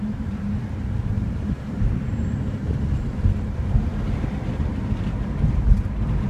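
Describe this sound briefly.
Low, steady rumble of a car in motion, heard from inside its cabin.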